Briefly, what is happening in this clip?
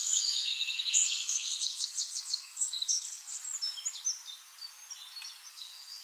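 Forest birdsong.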